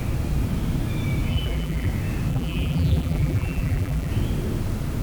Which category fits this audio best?
Soundscapes > Nature